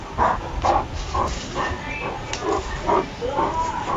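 Landseer dog growling in short bursts, about three a second, while tugging on a rope toy.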